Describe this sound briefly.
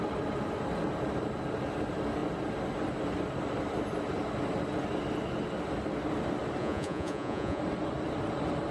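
Model 950 four-colour flexo printing machine for paper cup stock running at production speed: a loud, steady mechanical din with a hum of several steady tones, as the paper web feeds continuously through the print units.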